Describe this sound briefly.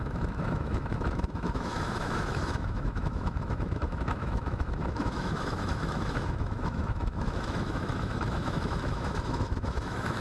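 Freefall wind rushing over a skydiver's helmet-mounted camera: a steady, heavy low rumble.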